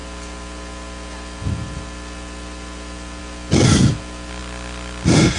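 Steady electrical hum from the sound system, with two short breaths from a man into a handheld microphone, about two-thirds through and near the end.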